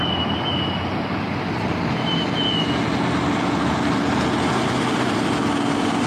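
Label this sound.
vehicle engine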